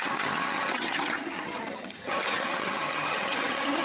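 An Epson L3210 inkjet printer running a print job: the paper feed and print-head carriage run with clicks for about a second and a half, ease off briefly, then run steadily again from just past two seconds in as the sheet is printed.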